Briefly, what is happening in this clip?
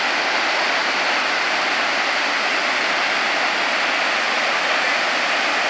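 The Kravica waterfalls' many cascades pour into the pool below, making a steady, even rush of falling water.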